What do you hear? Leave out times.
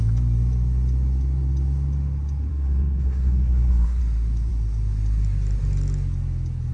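Honda Civic Si's 2.4-litre four-cylinder engine through a 3-inch aftermarket exhaust and catless downpipe, heard from inside the cabin while driving in town. The engine note drops off.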